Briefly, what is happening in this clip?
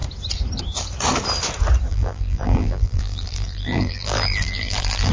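Small birds chirping and trilling in the background, with irregular rustling and scraping close to the microphone.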